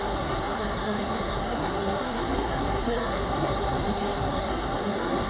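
Steady hum and hiss of running computer equipment, with a faint tick about once a second. The rotary dial is not being turned.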